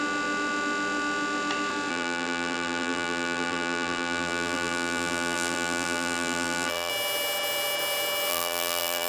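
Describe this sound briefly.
A small electric motor hums steadily under an even hiss of moving air, typical of a spray-booth fan or airbrush compressor.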